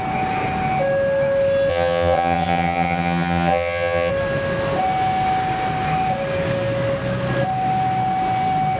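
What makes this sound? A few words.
level-crossing alarm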